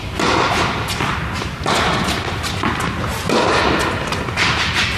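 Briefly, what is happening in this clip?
Tennis rally on an indoor hard court.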